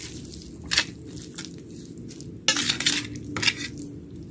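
Metal spoon clinking and scraping against a stainless steel pan as instant noodles are tossed and stirred in oil, a few separate sharp clinks with a louder cluster a little under three seconds in.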